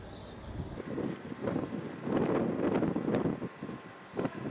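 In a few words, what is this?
crowd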